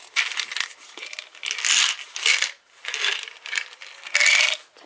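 Feed and supplement bags rustling and crinkling as they are handled, in a string of about six short bursts.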